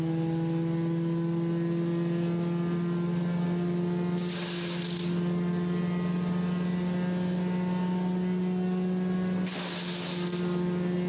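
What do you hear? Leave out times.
1974 Wayne wood chipper running steadily at speed.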